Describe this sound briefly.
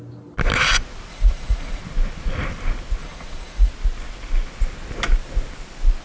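Handling noise at a plastic cutting board.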